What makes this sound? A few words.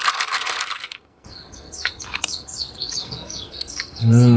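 bird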